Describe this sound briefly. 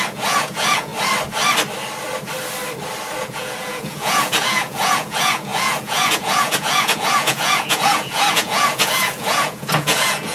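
HP OfficeJet Pro 9015 inkjet printer printing its print-head alignment page.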